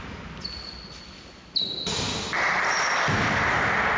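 A referee's whistle in a gym: a faint steady high tone, then a short, sharp, louder blast about two seconds in, followed by a steady hiss.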